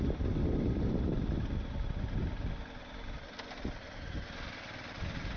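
BMW R 1250 GS boxer-twin motorcycle rolling slowly over dirt, with heavy low wind rumble on the microphone. About three seconds in it slows to a stop and settles to a quieter idle.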